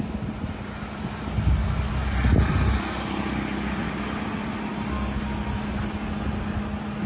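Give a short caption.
A road vehicle passing.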